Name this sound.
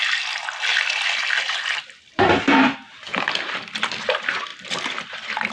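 vegetable washing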